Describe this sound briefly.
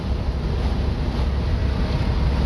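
Steady road and wind noise of a vehicle moving at highway speed, heard from inside the cab with wind buffeting the microphone.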